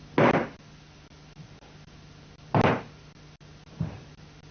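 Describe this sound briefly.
Bare feet striking a wooden floor in sharp knocks as a karateka steps and stamps into stances during a kata.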